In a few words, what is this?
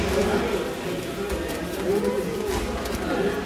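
body hitting mat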